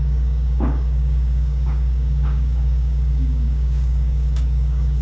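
Steady low electrical hum in the recording, with a few faint soft clicks.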